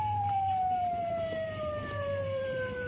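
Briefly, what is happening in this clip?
A siren holding a steady high tone.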